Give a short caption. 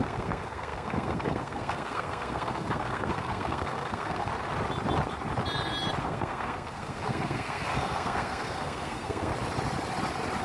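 Steady wind buffeting the phone's microphone on a moving two-wheeler, mixed with the hum of its engine and the surrounding highway traffic.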